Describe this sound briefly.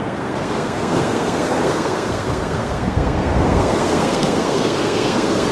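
Ocean surf breaking and washing across a flat rock platform, with wind on the microphone.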